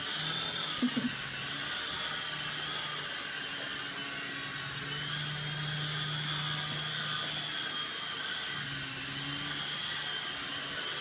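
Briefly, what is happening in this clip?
Traxxas DR-1 coaxial RC helicopter in flight: the steady whine of its small electric motors and the hum of its rotors, stepping up and down in pitch as the throttle changes.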